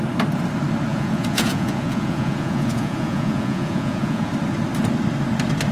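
Metal tongs clicking sharply against a wire roasting rack a few times as pieces of meat are turned over, over a steady low background hum.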